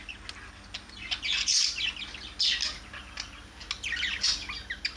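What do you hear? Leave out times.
Pet budgerigars chirping in their cage: a string of short, sharp, high chirps at an irregular pace, with a few louder calls among them.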